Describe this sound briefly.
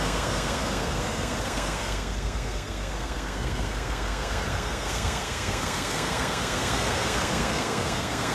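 Small waves breaking and washing up over a sandy beach, a continuous surf hiss that swells and fades several times as each wave rolls in.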